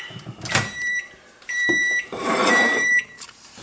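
Microwave oven's finished-cycle beeps: a steady high tone about half a second long, repeating roughly once a second. A sharp click and some scraping come between them as the door is opened and the plastic pie tray is pulled out.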